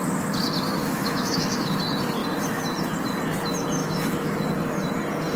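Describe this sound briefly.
Birds chirping and calling over a steady background of outdoor noise.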